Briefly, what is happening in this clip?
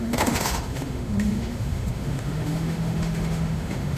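Scallion pancakes frying on a flat steel griddle.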